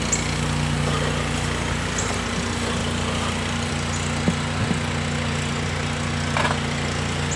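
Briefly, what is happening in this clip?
Small engine running steadily at an even speed, most likely the pressure washer's gas engine, giving a low constant drone with a few faint clicks over it.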